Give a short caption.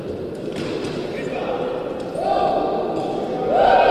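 Basketball bouncing on a hardwood court during a wheelchair basketball game, with a few sharp knocks and players' voices calling out.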